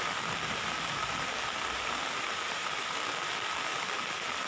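Steady rain falling, a continuous even hiss.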